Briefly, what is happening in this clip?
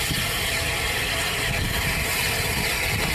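Bulleid Battle of Britain class steam locomotive 34070 Manston working a train toward and past at close range. Its exhaust beats come first.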